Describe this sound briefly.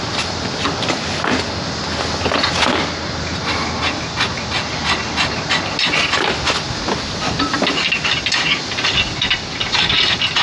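Metal trailer-step bracket and its bolts and washers clinking and scraping against a metal step tube as the step is fitted and bolted on. The sharp clicks are scattered.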